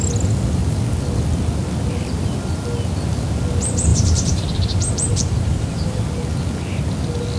Morasko, Poligonowa Road - at the pond
Polska, European Union, 25 April 2013